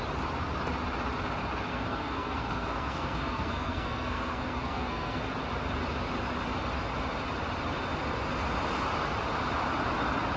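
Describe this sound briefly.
Steady city street traffic: cars and other motor vehicles running and passing, with low engine tones coming and going.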